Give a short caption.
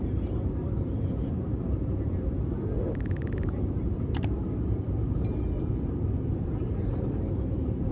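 Airbus A320neo cabin noise through landing.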